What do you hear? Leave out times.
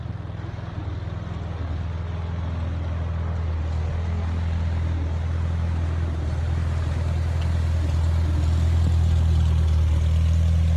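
Light single-engine propeller plane's piston engine running at taxi power. It grows steadily louder as the plane taxis up close.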